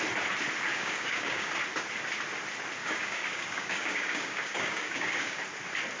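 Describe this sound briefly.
Heavy rain with hail falling: a dense steady hiss with many sharp clattering impacts throughout.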